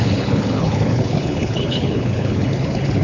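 A procession of motorcycles riding past, their engines a steady low rumble, with one bike passing louder just at the start.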